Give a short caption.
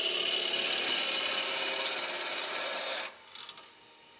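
A 3/4-inch spindle gouge held flat against a wood blank spinning on a Grizzly variable-speed mini-lathe, scraping off chips in a loud, rough rasp as the blank is roughed down to a cylinder.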